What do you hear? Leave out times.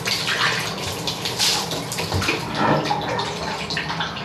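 Tap water running and splashing as something is rinsed with water after cleaning with muriatic acid.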